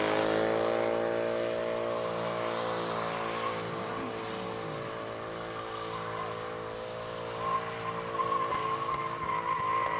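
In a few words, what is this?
car burnout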